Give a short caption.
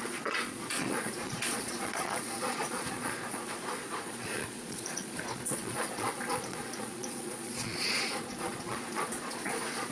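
English mastiff puppy panting, with scattered short clicks and knocks as it moves against a wooden rocking horse.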